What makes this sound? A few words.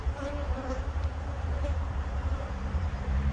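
honeybees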